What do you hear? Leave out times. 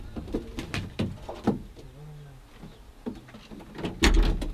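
Adana pigeons cooing inside a loft built into a van body, with scattered small clicks and shuffling.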